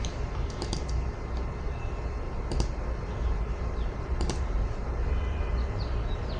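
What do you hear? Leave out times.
A computer mouse clicking a handful of times at irregular intervals.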